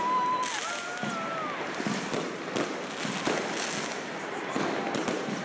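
Fireworks going off: aerial shells bursting in a dense string of bangs and crackling.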